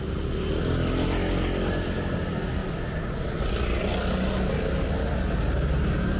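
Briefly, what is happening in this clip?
Street traffic: cars and motorbikes pass one after another over a steady low rumble.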